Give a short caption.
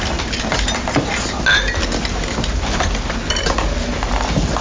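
Spoons and cutlery clinking and scraping on china bowls and plates as several people eat at a table, with many small sharp clicks throughout and a faint low hum underneath.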